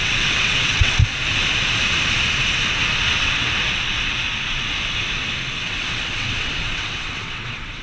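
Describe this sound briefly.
Snowboard sliding fast over packed snow: a steady hiss of the board on the snow mixed with wind on the microphone.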